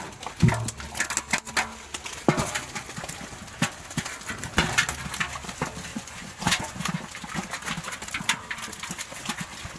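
A metal basin of pangas catfish is set down on a platform scale with a heavy thud about half a second in, followed by irregular sharp knocks and slaps from the basin and its fish.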